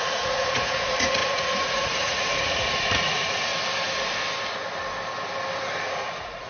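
Convection oven fan running with a steady whir and hum while metal baking trays are slid onto the racks, with a couple of light knocks. The whir drops away near the end as the oven is closed.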